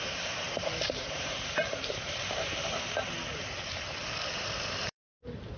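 Chopped vegetables sizzling as they fry in a large aluminium pot, stirred with a wooden spoon that knocks against the pot a few times. Just before the end the sizzling cuts off suddenly, and a fainter steady noise follows.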